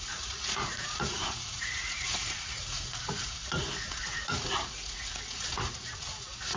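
Wooden spatula stirring diced pork offal in a nonstick frying pan over a faint sizzle, knocking against the pan about seven times at uneven intervals.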